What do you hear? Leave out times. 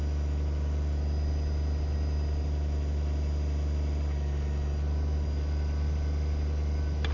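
Kubota BX25 subcompact tractor's three-cylinder diesel engine running steadily while its backhoe digs, with a few faint ticks.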